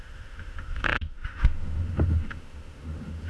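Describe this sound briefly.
Water sloshing against a sea kayak's hull with a steady low rumble, broken by several sharp knocks.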